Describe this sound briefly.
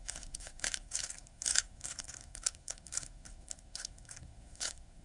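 Plastic 3x3 speed cube being turned very fast, its layers clicking and clacking in rapid bursts.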